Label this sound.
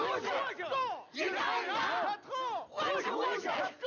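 chorus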